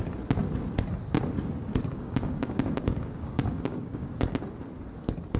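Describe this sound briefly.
Aerial firework shells launching and bursting.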